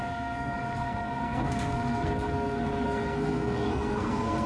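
Mitsubishi IGBT VVVF inverter and traction motors of a JR East EV-E301 battery electric train, heard inside the car as it starts off from standstill: several steady whining tones over a low rumble that slowly grows louder, one tone beginning to rise in pitch near the end as the train gathers speed.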